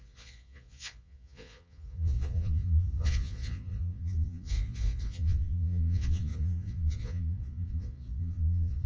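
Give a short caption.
Small plastic clicks and rustles of fingers working a ribbon-cable connector and its plastic tab on the P1P's AP board.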